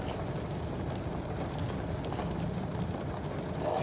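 Car engine idling, a steady low hum heard from inside the closed cabin.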